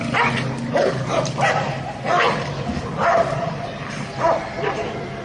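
A pit bull and a Bernese mountain dog wrestling, with short barks coming about once or twice a second.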